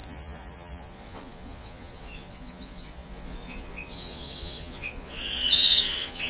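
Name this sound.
canary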